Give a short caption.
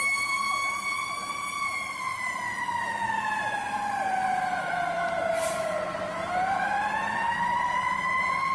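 Pierce Enforcer fire engine responding.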